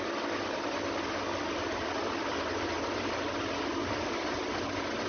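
A steady hiss with a faint low hum underneath, with no distinct calls or knocks.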